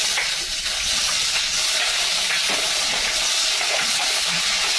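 Spaghetti frying in margarine in a pan, sizzling steadily and growing louder about two seconds in, with a few short knocks and scrapes of a spoon stirring.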